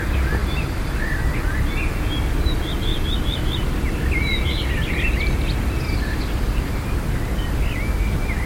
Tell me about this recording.
(binaural) early morning ambience. bird chrips looping to the left, echoing off the maze of apartment buildings.